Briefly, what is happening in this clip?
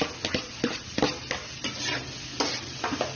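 Chopped onions sizzling in melted butter in a frying pan.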